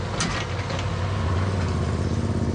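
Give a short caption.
A motor vehicle engine running steadily close by.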